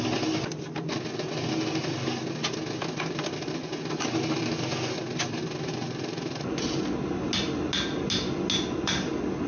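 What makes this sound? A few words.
hammer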